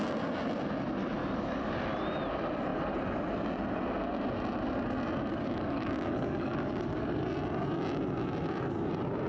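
Loud, steady jet noise from an F-15C Eagle's twin turbofan engines as the fighter flies past.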